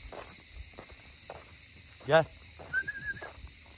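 Steady high-pitched insect chorus in the background, with footsteps crunching on gravelly ground. A short wavering whistle-like note sounds about three seconds in.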